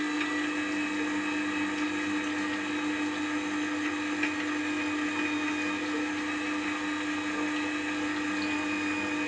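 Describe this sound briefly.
Record Power WG250 wet stone sharpener's motor running with a steady hum, driving the leather honing wheel while a spindle roughing gouge is honed on it in a jig.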